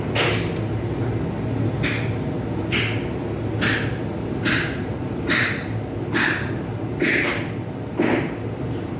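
A regular series of short, sharp knocks, about one a second and about ten in all, over a steady low hum.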